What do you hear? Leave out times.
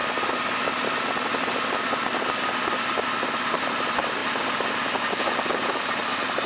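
A motorcycle engine running at a steady cruising speed under a constant rush of wind over the microphone.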